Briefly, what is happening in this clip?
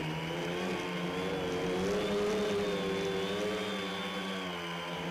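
Quadcopter's electric motors and propellers whining steadily, the pitch rising and falling repeatedly, heard from a camera mounted on the frame.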